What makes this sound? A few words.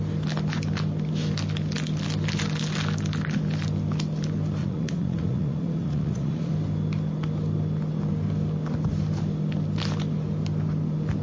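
slime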